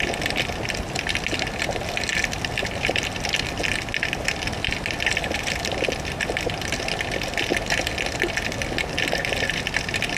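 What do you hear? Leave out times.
Underwater sound heard through a GoPro's waterproof housing: a steady muffled water rush with a dense crackle of many small clicks throughout.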